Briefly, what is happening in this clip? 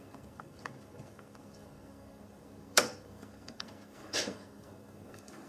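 Pliers working on a starter motor's end housing.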